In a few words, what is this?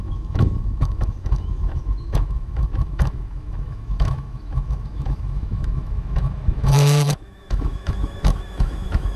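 gimbal motor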